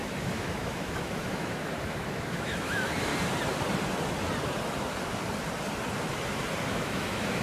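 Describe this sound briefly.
Ocean surf washing up a flat sandy beach.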